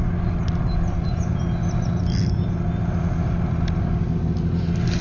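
A small boat motor running steadily with an even, low hum.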